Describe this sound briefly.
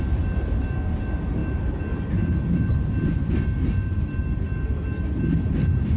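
Freight train cars rolling past close by: a steady low rumble of the cars with scattered clacks of the wheels over the rail joints, and a faint steady high tone throughout.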